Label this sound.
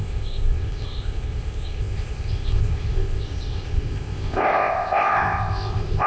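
dog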